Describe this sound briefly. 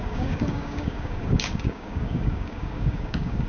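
Plastic Playmobil figures being picked up and set down on a wooden play table: scattered light clicks and knocks.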